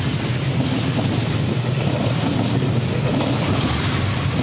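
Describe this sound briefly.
Electric freight train passing at speed: the locomotive goes by first.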